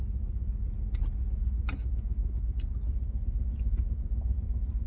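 Metal knife and fork clinking and scraping on a china plate, several sharp clinks with the two loudest between one and two seconds in, over a steady low hum.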